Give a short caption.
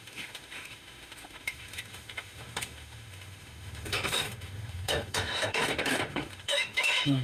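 Sardine sisig mixture frying in a nonstick pan, with a steady sizzle and a metal spatula scraping and stirring against the pan.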